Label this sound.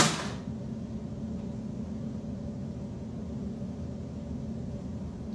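knock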